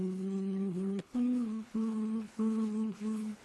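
A man humming a wordless tune close to the microphone: one long held note, then four shorter notes with brief breaks between them, stopping a little over three seconds in.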